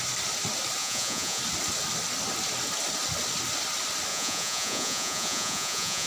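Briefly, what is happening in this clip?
A steady, even hiss, with faint soft squishing and small ticks of cooked rice and curry being mashed and mixed by hand on a steel plate.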